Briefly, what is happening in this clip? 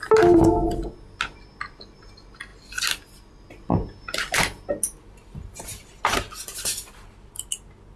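Irregular clinks and knocks of hard objects being handled.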